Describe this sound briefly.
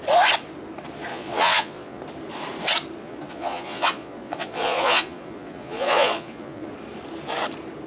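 Palette knife scraping and spreading thick white paste across a stretched canvas.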